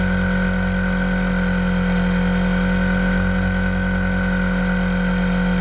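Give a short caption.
Electric T-Rex 450-clone RC helicopter in flight, heard from a camera mounted on it: the motor, gears and rotors run with a loud, steady whine whose pitch barely changes.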